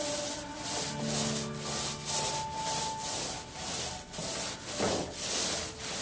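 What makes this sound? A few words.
paint roller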